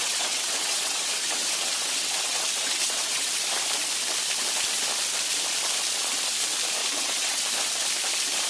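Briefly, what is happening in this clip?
Steady rain: a dense, even hiss of many drops that holds at the same level throughout, brightest in the high range with little low rumble.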